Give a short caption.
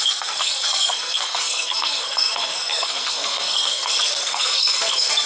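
Horses' hooves clip-clopping on a paved street as ridden horses and horse-drawn carriages pass one after another, over a background of people chatting.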